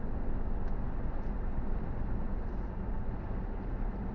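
Steady road and wind noise heard inside the cabin of a 2017 Jeep Wrangler Rubicon at road speed, under a low drone from its 3.6-litre V6. Two faint clicks come about a second in and one and a half seconds in.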